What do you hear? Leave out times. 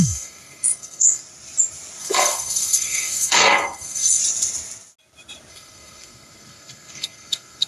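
A knife and hands working on a round metal tray: intermittent clinks, scrapes and clatter.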